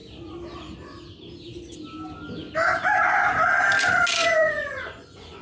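A rooster crowing once: one long call of about two and a half seconds that drops in pitch at the end.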